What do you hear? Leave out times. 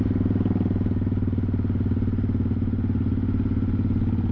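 1986 Honda Shadow 700 (VT700C) V-twin engine running under way at cruising speed.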